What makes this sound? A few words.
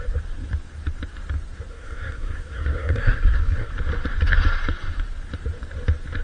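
skis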